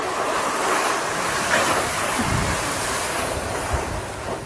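Aluminum canoe hull grating and scraping over wet sand as it is pushed into the water, a loud continuous rasping rush that stops abruptly near the end.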